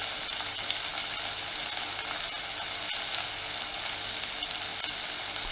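Chopped small onions and garlic cloves frying in hot oil in a pot: a faint, steady sizzle with scattered small crackles.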